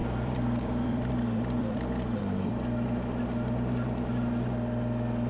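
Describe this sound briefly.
Engine of a heavy machine running steadily.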